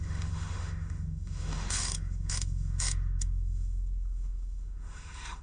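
Fishing reel being cranked in on a hooked fish, its gears running with a low rumble that eases about five seconds in. Several sharp clicks come between about two and three and a half seconds in.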